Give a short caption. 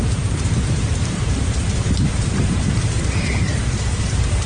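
Wind rumbling on the microphone with small waves lapping and splashing against a stone quay wall, steady throughout.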